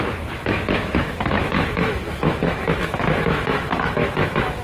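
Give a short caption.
A fireworks display going off in quick succession: a dense string of sharp cracks and bangs.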